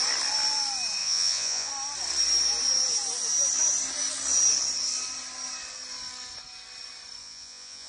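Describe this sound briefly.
Radio-controlled model helicopter in flight overhead.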